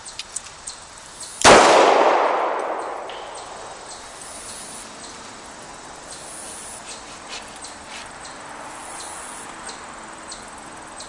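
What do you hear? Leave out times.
Handgun shots fired on an outdoor range, each ringing out briefly.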